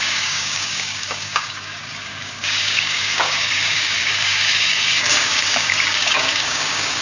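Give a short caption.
Sauce and garlic sizzling in a hot frying pan.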